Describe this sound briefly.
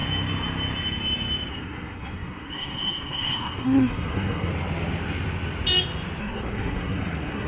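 Steady outdoor background noise with a low rumble like distant traffic and faint voices.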